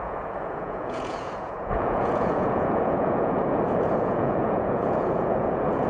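Soyuz rocket engines at liftoff: a steady, dense rushing noise that jumps abruptly louder about one and a half seconds in and stays there.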